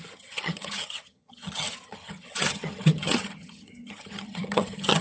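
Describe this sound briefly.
Clear plastic wrapping crinkling and rustling as hands handle plastic-wrapped blocks in a cardboard box: irregular crackles and rustles throughout.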